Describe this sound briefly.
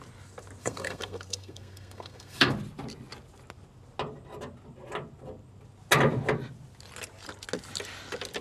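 Subaru Crosstrek hood being unlatched, raised and propped open.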